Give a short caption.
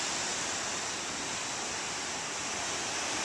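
Ocean surf breaking and churning over rocks.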